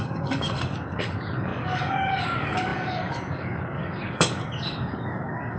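Clicks and light knocks of a camping kettle and stove being handled, the sharpest click about four seconds in. Under them runs a steady low rushing noise, and birds call in the background.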